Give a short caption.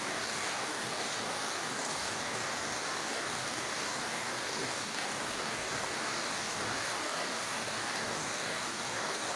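Shallow, clear stream running steadily over stones and gravel, a continuous rushing ripple of water.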